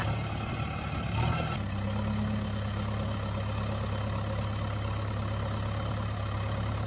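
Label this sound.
tractor engine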